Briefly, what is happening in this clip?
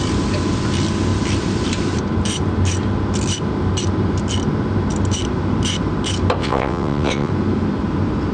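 Socket wrench work on the alternator's 12 mm mounting bolts.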